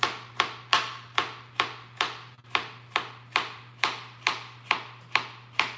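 Kitchen knife chopping raw carrots on a cutting board: a steady run of sharp strikes, about three a second.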